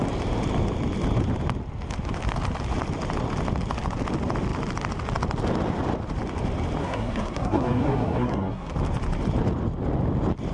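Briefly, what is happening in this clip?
Loud wind buffeting the camera microphone of a skydiver flying under an open parachute, with a fast flapping flutter of parachute fabric in the airflow.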